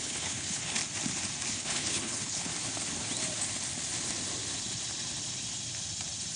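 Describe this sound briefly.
Outdoor ambience over grass: a steady high hiss.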